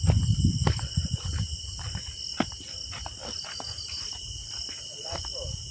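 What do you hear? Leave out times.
Night insects, crickets, chirping in a steady, high, rapidly pulsing trill.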